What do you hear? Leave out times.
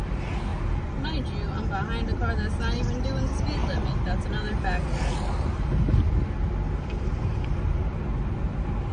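Steady low road and engine noise of a moving car, heard from inside the cabin.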